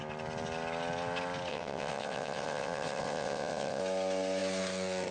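110 cc pitbike's single-cylinder four-stroke engine running steadily under load while towing a heavy air conditioner unit, its note dipping briefly about one and a half seconds in, then slowly rising in pitch and getting louder as the bike comes closer.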